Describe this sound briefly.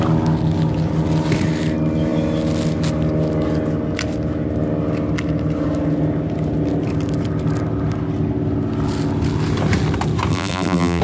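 A steady motor hum made of several even, unchanging tones, with scattered knocks and splashes of handling on the kayak.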